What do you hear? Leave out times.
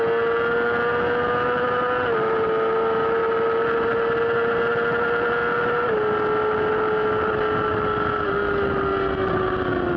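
Yamaha R6 sport bike's inline-four engine running hard on track, heard from a camera mounted on the bike.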